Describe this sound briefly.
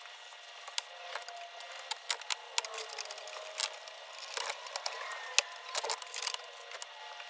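Fast-forwarded bench handling of a computerized sewing machine under service: a rapid, irregular scatter of clicks, taps and knocks as parts, covers and tools are picked up and set down.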